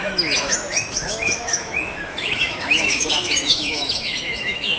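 Caged greater green leafbird (cucak hijau) singing a fast, unbroken stream of varied high chirps and trills.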